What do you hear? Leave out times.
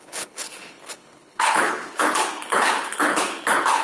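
Table tennis ball hit back and forth in a backhand practice rally.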